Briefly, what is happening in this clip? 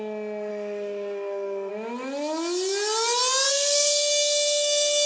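H.O.R. Siro-Drone fire siren with a 10-port rotor, wailing on the attack signal.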